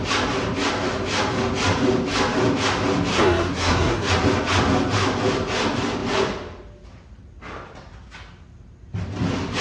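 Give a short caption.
Hand saw ripping down the grain of a timber rafter to cut a bridle-joint cheek, in quick, even back-and-forth strokes.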